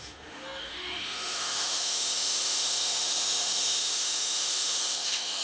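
Small electric rotary tool whirring up to speed about half a second in, then a loud, steady hiss as it sands metal, most likely cleaning up the freshly cast iron skillet.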